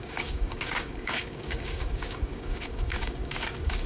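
Tarot cards being shuffled by hand: a series of short, crisp card riffles at an uneven pace.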